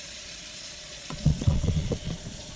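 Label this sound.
faucet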